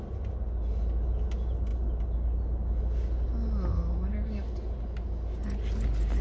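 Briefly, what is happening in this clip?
Car cabin noise while driving slowly: a steady low rumble of engine and tyres, heard from inside the car.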